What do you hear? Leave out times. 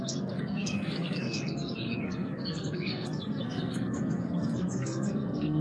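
Several small birds chirping and twittering throughout.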